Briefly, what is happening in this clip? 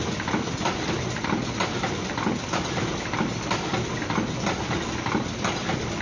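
XIESHUN XS-1450 folder gluer running, its belts, rollers and folding sections carrying corrugated board blanks through with a dense, steady mechanical clatter.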